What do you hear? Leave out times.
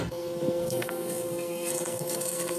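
Iced chocolate drinks being made in plastic cups: ice rattling and clinking as a straw stirs, milk poured from a carton, with short knocks of cups and cartons on the counter, the loudest a little before the midpoint. A steady appliance hum runs underneath and changes pitch at each cut.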